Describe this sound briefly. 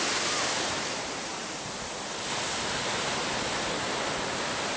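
Ocean surf breaking and washing through the shallows.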